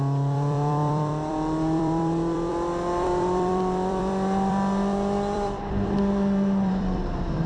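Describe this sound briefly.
Race car engine heard from inside the cockpit, revving up slowly under full load.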